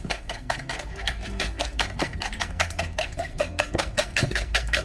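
Eggs and sugar being beaten by hand in a plastic mixing bowl, a metal utensil clicking against the bowl in a fast, even rhythm of about six strokes a second.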